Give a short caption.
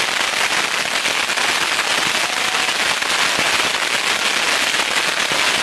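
Hundreds of bottle rockets going off in rapid succession from a homemade gate launcher: a dense, unbroken mass of hissing launches and small pops. It grows steadily louder and thicker as more of the fuse catches.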